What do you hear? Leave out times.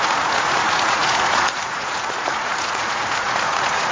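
Small wood fire of hazel sticks burning in a stick stove, crackling with frequent sharp pops over a steady hiss.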